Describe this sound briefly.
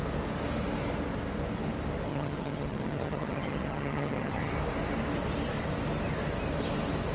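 Steady low drone of heavy construction machinery running, with small birds chirping over it throughout.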